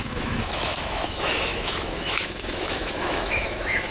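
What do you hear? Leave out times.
Insects chirping.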